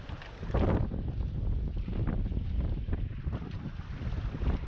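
Strong, gusty wind buffeting the microphone, with a few short knocks and rustles, one sharper than the rest about half a second in.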